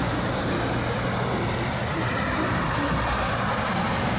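Steady vehicle engine drone, a low hum under an even hiss, with no sharp events.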